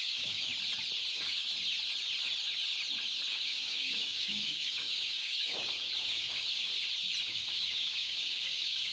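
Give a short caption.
A large flock of two-week-old improved Kienyeji chicks peeping all at once, a steady dense chorus of high cheeps.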